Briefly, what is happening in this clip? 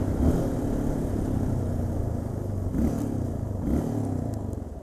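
Yamaha Lander 250's single-cylinder four-stroke engine heard from the rider's seat, pulling up through the gears and easing off again, its pitch climbing and dropping several times.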